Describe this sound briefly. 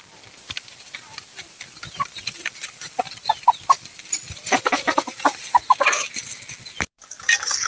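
Chickens clucking in scattered short bursts while they feed on grain, with a few sharp clicks among the calls.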